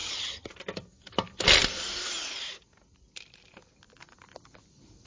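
DeWalt cordless impact wrench with a 21 mm socket hammering wheel lug nuts loose, in two bursts: one ending about half a second in, the other from just under two seconds to nearly three. After that come a few light clicks and rattles.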